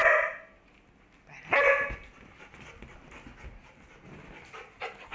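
A dog barking to be let outside: two quick barks right at the start and another about one and a half seconds in, then only faint sounds.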